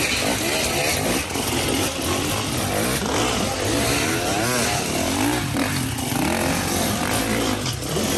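GasGas hard-enduro motorcycle engines revving hard and blipping, the pitch rising and falling constantly as the bikes clamber over boulders.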